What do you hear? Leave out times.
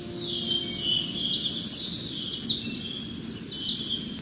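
Crickets in a summer meadow, a steady high-pitched shrill chorus.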